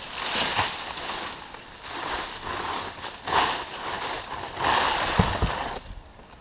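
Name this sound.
branches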